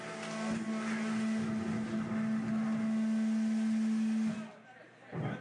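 Live rock band playing loudly: one held, distorted note under a dense wash of cymbal noise, which stops abruptly about four and a half seconds in. A voice follows near the end.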